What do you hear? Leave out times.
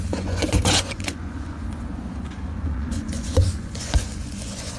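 Packing tape being ripped off a cardboard shipping box and the flaps pulled open, with cardboard scraping and a few sharp knocks.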